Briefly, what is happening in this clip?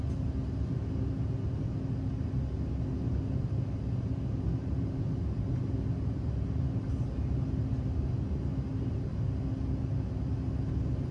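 Bombardier CRJ-700's rear-mounted GE CF34 turbofans heard from inside the cabin, running steadily at low power: a constant low rumble with two steady hum tones over it and no rise toward takeoff thrust.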